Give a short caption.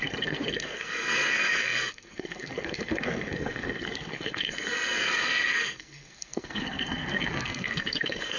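Scuba diver's regulator breathing recorded underwater: a hissing inhale and a rush of bubbling exhaust, breath after breath with short pauses between.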